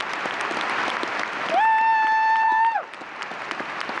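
Audience applauding and clapping, with a single steady high note held for about a second partway through.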